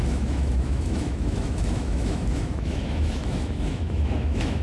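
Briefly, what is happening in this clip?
Interior ride noise of a V3A-93 articulated tram in motion: a steady low rumble with scattered clicks and knocks.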